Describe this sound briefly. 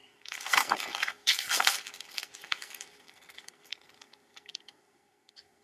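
A paper book being handled close to the microphone: its pages and cover rustle and click in two bouts, the first louder, over a faint steady hum.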